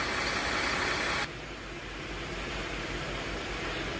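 Fire engine running with its pump compartment open, a steady loud rushing noise; about one and a half seconds in it cuts off abruptly to a lower, steady engine-like rumble.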